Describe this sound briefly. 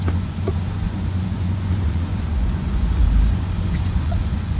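Steady low hum while lemon and ginger slices simmer in water in a pot on the stove.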